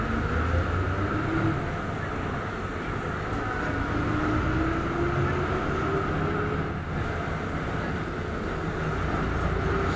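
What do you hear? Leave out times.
Ikarus city bus under way, heard from inside: steady diesel engine and road rumble.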